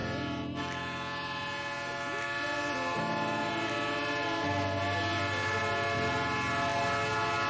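Diesel freight locomotive's air horn, several tones at once, held in one long blast over the sound of the moving train.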